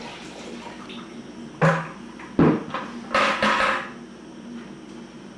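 Cold water pouring from a bucket into the still's plastic condenser bucket, tailing off. About two seconds in come a few sharp knocks, then a short run of clattering, as the emptied bucket is handled and set down.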